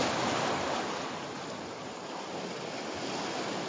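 Sea waves washing against concrete breakwater blocks, surging loudest at the start and then easing to a steady wash.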